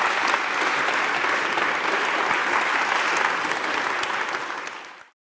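Audience applauding, a dense even clatter of many hands clapping that fades and cuts off about four and a half seconds in.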